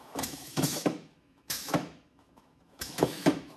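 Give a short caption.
A corrugated cardboard box being handled, with quiet rustling and knocks as its flaps are folded.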